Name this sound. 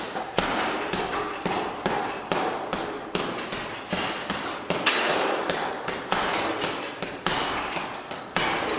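impacts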